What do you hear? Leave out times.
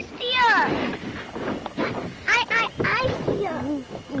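Voices that are not made out as words: a child's high-pitched voice, with lower voices later on.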